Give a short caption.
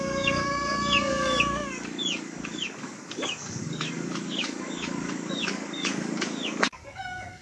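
Chickens in a farmyard.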